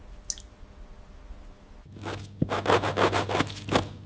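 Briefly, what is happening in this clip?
A few water drops plopping onto a cheese wheel.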